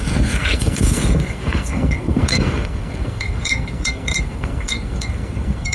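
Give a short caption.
Glass wine bottles being tapped and clinking in a wooden rack, in quick clusters of light taps that each ring briefly and high. Soft rubbing and sliding noises come in between as the bottles are handled.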